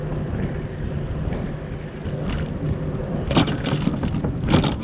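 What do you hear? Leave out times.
A bicycle riding along city streets, heard from a camera on the bike.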